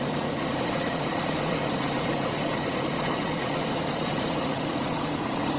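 Toyota 22RE four-cylinder fuel-injected engine idling steadily, heard from the open engine bay. It is running smoothly on its first start after sitting unused all winter.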